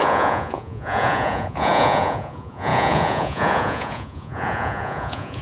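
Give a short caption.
A hiker breathing hard and fast from the exertion of a steep rock scramble.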